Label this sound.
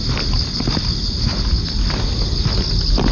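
footsteps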